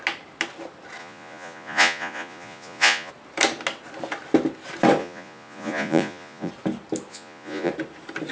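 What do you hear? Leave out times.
Irregular clicks, taps and knocks of hands working on an HP DV3000 laptop's plastic case and motherboard, freeing the board and lifting it out of the bottom case.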